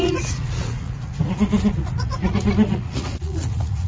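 Saanen goats, a doe with her newborn kids, bleating: a short call right at the start, then soft, low calls in quick short runs about halfway through and again a second later.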